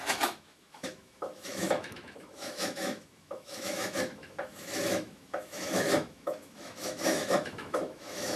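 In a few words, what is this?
chisel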